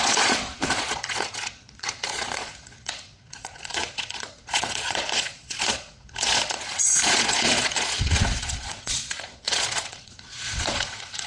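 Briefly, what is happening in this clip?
Plastic courier mailer bag crinkling and tearing as hands slit it open with a razor blade and pull at it, in irregular stop-start rustles.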